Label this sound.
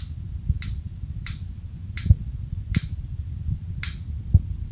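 water pouring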